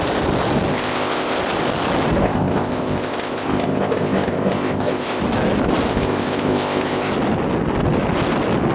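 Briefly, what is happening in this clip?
Wind buffeting the microphone, a steady loud rush, over the wash of choppy sea.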